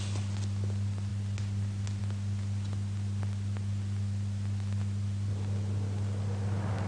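Low steady hum with hiss and scattered faint clicks from an old film soundtrack, no clear action sound. A soft rushing noise comes in near the end.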